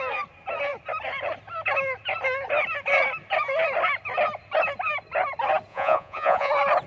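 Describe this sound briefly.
A pack of hounds baying together, many overlapping bawls and yelps almost without pause, as they run a scent line.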